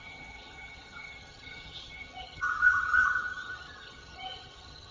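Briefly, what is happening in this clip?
Birds chirping in woodland.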